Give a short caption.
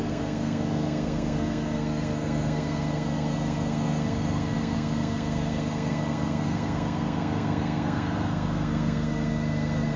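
A river tour boat's engine running steadily, an even drone that holds the same pitch throughout.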